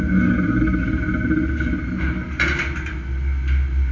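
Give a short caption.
Steady low rumble, like wind and site machinery, under a faint steady whine.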